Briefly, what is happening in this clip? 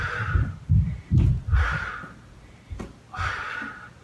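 A woman breathing hard through an exercise hold.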